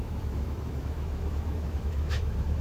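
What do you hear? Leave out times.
Steady low drone of a passenger ferry's engines, heard from on board.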